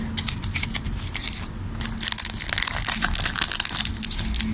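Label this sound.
foil wrapper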